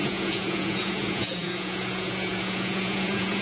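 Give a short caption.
Electric centrifugal juicer motor running steadily as celery is pressed down its feed chute, its pitch dipping briefly a few times as the pusher bears down.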